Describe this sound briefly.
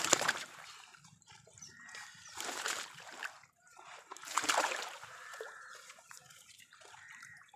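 Water splashing and dripping as a wet fishing net is hauled by hand over the side of a small boat, in about four separate bursts.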